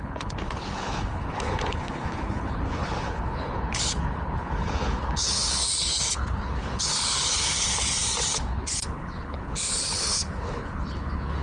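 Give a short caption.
Aerosol spray paint can spraying onto a wall in hissing bursts.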